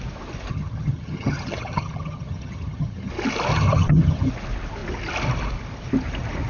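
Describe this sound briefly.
Double-bladed kayak paddle strokes.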